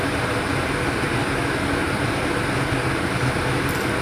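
Steady room tone: a low, even hum with hiss and no distinct events.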